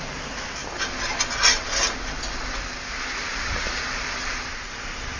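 Chicken broth and lemon juice with onions simmering in a skillet, with a light bubbling hiss, while a wooden spatula stirs and scrapes through the liquid. A few sharp clicks of the spatula against the pan come a little past half a second in.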